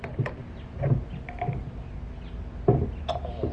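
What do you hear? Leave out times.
Small plastic pesticide bottles being handled on a wooden deck rail: caps twisted off and set down, and bottles knocked against the wood, in scattered irregular clicks and knocks.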